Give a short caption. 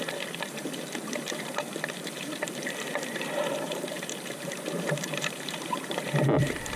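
Underwater ambience picked up by a camera below the surface.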